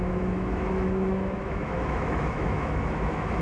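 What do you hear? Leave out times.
Car driving on a motorway, heard from inside the cabin: steady engine and tyre-on-road noise.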